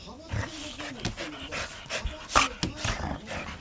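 Golden retrievers play-wrestling at close range: panting and short, sharp scuffling noises, the loudest about two and a half seconds in. A voice keeps talking in the background.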